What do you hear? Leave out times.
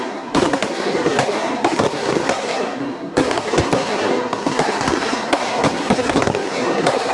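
Aerial fireworks going off in a rapid barrage.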